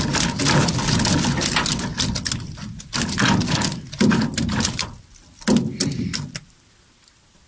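Live tilapia flapping and slapping on the floor of a metal boat, with a wire-mesh fish trap rattling and knocking against the hull as it is emptied: a rapid clatter for the first couple of seconds, then three separate thumps.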